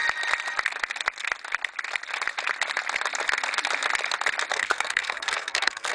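Audience applauding: many hand claps close together, with no let-up.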